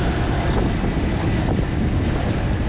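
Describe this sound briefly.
Steady, loud wind buffeting the microphone on a moving motorbike, with a faint engine hum underneath.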